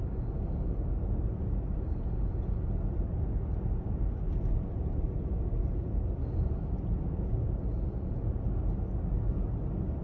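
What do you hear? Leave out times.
Steady low rumble of tyre, road and engine noise inside the cabin of a Genesis GV70 cruising on an expressway.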